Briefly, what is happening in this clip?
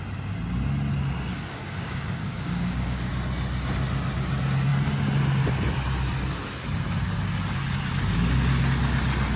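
Ford F-250's Powerstroke diesel V8 revving hard in repeated surges as the truck churns through a deep mud hole.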